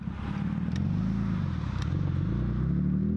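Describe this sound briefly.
Infiniti G35 coupe's 3.5-litre V6 running with no exhaust system fitted, heard from inside the cabin.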